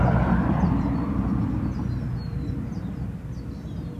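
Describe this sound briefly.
Small birds chirping repeatedly in short, quick calls, over a faint steady hum.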